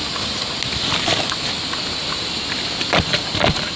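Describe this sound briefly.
Long wooden pole tamping loose earth around a wooden fence post.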